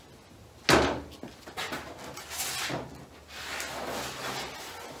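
A sharp knock about half a second in, then a plastic body-filler spreader scraping and working filler across a corrugated plastic (Coroplast) mixing board, in repeated rubbing strokes.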